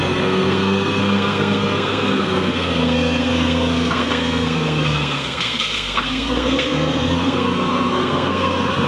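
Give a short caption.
Caterpillar D6R XL crawler bulldozer's diesel engine running hard while it pushes earth.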